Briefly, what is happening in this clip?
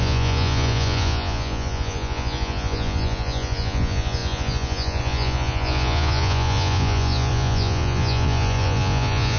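A vehicle engine running on the move, its pitch wavering up and down, under a heavy steady low rumble of wind on the microphone.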